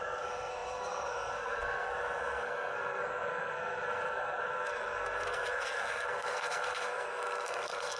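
Hydraulic pump of an RC Hitachi ZX135US model excavator whining steadily, with the bucket scraping and clattering through broken pavement rubble from about four and a half seconds in until near the end.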